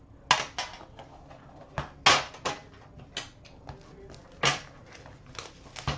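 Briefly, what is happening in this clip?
A sealed trading-card box being unwrapped and opened by hand: plastic shrink wrap crinkling and tearing, cardboard sliding, and a metal card tin handled and opened, as scattered rustles and clicks.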